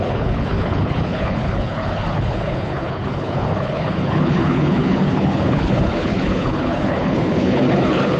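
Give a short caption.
De Havilland Canada Dash 8-400 turboprop taxiing, its engines and propellers running.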